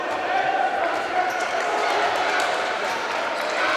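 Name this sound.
ball bounce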